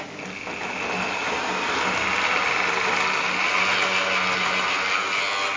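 Piko N-scale model of a BR 442 Talent 2 electric multiple unit pulling away along the track: its small electric motor whines at a steady high pitch over the running noise of the wheels on the rails. It grows louder over the first couple of seconds, then holds steady.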